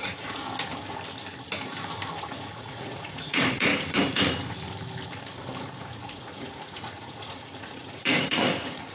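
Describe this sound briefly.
Chicken curry gravy boiling in a steel kadai, a steady bubbling, with sharp metal clanks of a utensil against the pan.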